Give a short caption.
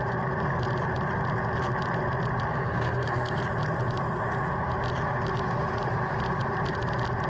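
Steady road and wind noise picked up by a camera mounted on a moving road bicycle: an even rumble and hiss of tyres on asphalt and air rushing past.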